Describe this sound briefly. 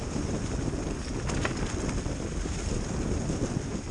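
Wind buffeting the microphone over the tyre roar and rattle of a mountain bike descending a rough dirt trail at speed, with frequent knocks from bumps.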